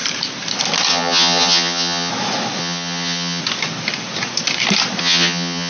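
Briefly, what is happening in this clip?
1991-92 Upper Deck basketball card pack being handled by hand: the foil-ended wrapper crinkles and the stack of cards slides out and is fingered.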